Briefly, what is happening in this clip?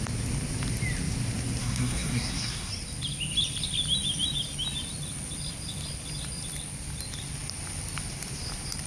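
Outdoor ambience: small birds chirping.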